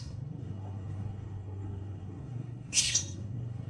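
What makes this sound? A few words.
lovebird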